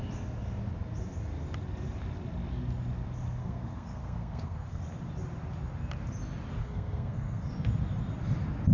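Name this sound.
thunder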